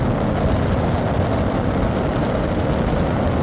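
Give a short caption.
Vehicle driving, heard as a steady, even road-and-engine rumble with hiss and no distinct engine note.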